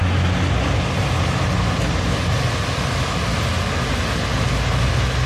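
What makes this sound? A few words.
vehicle engine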